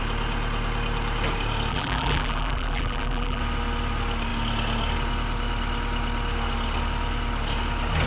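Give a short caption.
Kubota tractor's diesel engine running steadily while it works a front-end loader with a grapple bucket.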